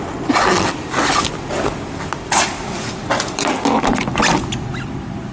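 Gear being handled by hand at a parked motorcycle: a string of rustles, swishes and a few sharp clicks as bags and straps are taken off the bike, dying down after about four and a half seconds.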